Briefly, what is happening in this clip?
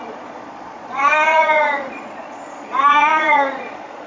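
An elderly, deaf and blind Siamese cat meowing loudly and repeatedly.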